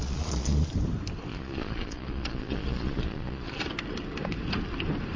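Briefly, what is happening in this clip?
Mountain bike descending a rough road at speed: wind buffeting the action camera's microphone and tyre rumble, with scattered rattling clicks from the bike over the bumps.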